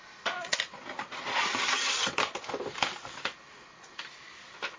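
A mail-order package being opened by hand. A few knocks and clicks of handling, then about a second of loud rustling of the packaging, then more clicks and crinkles as the contents are pulled out.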